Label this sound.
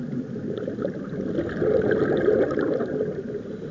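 underwater ambience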